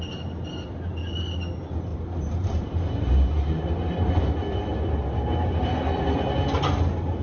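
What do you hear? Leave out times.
Onboard running sound of a Hiroshima Electric Railway 1900-series tram, car 1905, travelling on street track: a steady rumble of wheels and motors.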